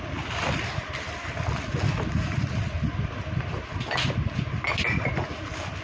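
Low, steady rumbling noise on the microphone, with a few light knocks and clinks of household objects being handled about four and five seconds in.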